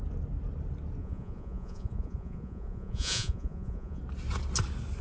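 Low, steady rumble of a car driving slowly along a residential street, heard from inside the cabin, with a brief hiss about halfway through.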